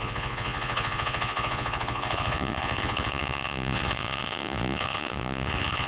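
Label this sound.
scooter engine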